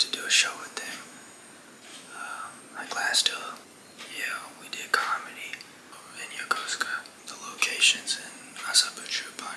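A man whispering close to the microphone, in short phrases with brief pauses.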